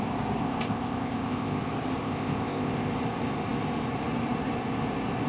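Steady hum of lab ventilation and equipment, with one faint click about half a second in.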